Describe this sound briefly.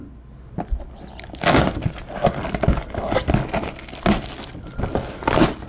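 Plastic shrink-wrap being torn and crinkled off a trading card mega box.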